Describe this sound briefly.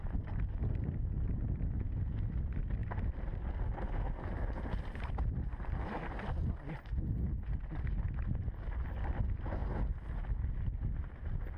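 Mountain bike descending a rocky singletrack: tyres crunching over loose stones and the bike rattling and knocking over bumps, under a steady low rumble of wind buffeting a GoPro Hero3 Black's microphone.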